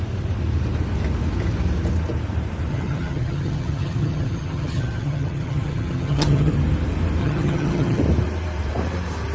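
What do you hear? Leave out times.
Heavy diesel engine of earthmoving machinery running steadily.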